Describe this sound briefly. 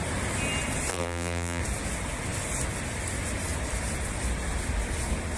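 Long-handled brush scrubbing the foamy side of a fuel tanker, over a steady low rumble.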